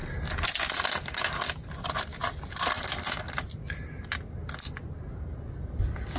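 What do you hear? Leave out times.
Steel engine-hoist chain clinking and rattling in short bursts as the links are handled and shifted against the engine.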